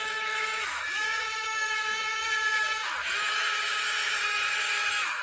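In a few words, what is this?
toy motor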